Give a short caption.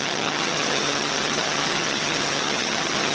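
Waterfall in a rock gorge.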